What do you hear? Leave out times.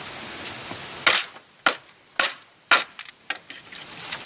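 Green bamboo pole being split by hand.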